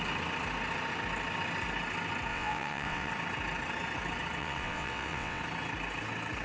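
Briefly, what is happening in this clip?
JCB Eco Xcellence backhoe loader's diesel engine running.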